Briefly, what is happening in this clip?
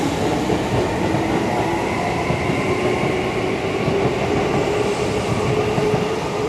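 Keisei 3400-series electric train pulling out.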